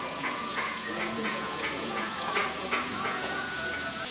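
Food sizzling on a tabletop grill plate, with frequent short clinks and scrapes of utensils.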